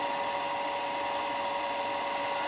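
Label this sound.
sander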